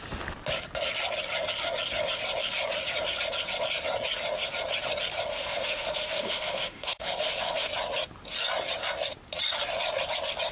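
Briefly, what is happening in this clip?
A spoon stirring quickly in an aluminium pot, scraping the bottom and sides in a fast, even rasping rhythm with a few brief pauses. Maize flour is being worked into the water for porridge.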